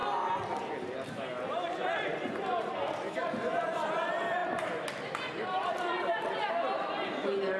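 Several voices calling out at once, echoing in a large hall, with a sharp knock about four and a half seconds in.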